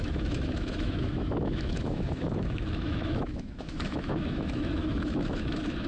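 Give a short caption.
Wind rushing over the camera microphone and the tyres of a hardtail mountain bike rolling on a dry dirt trail at speed, a steady noise that drops briefly a few times.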